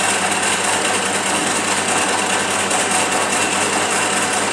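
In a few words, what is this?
sewing machine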